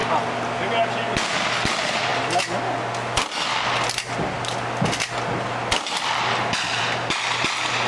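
Rifle fire at a cowboy action shooting stage: four loud shots about two seconds apart, with fainter clicks and knocks between them.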